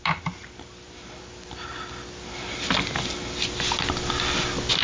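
A sharp click just after the start, then a brush loading acrylic paint on a paper palette: a soft scratchy brushing that builds after a couple of seconds, with a few light taps of the bristles against the palette.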